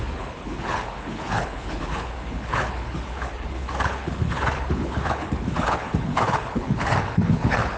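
Hoofbeats of a five-year-old show-jumping gelding cantering on sand arena footing, in a steady rhythm that grows louder near the end.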